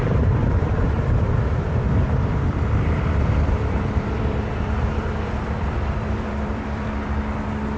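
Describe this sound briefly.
MBB-Kawasaki BK117-A3 twin-engine helicopter hovering low over the ground, its rotor and turbines making a steady, even noise heard across the airfield.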